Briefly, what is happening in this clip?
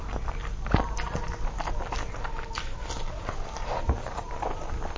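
Close-miked mouth sounds of a person eating rice and curry: wet chewing with irregular lip smacks and tongue clicks.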